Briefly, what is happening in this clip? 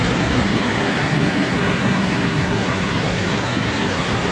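Steady traffic on a wet road: motorcycles, cars and trucks passing with a continuous hiss of tyres on water.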